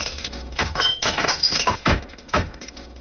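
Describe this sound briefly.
A pane of glass being smashed in with a tool.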